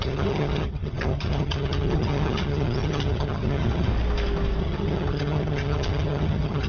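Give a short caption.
Boat under way in rough seas.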